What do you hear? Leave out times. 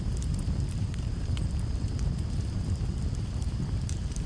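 Campfire crackling: irregular sharp pops and snaps over a steady low rumble.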